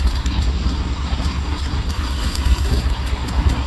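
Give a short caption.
Steady low wind rumble on the microphone.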